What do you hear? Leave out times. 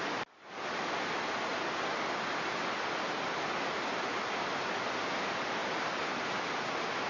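Large waterfall, a steady heavy rush of falling water.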